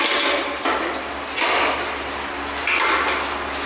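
Heavy steel chain of a manual chain hoist clanking as it is handled: a quick double clank at the start, then single clanks about a second and a half apart.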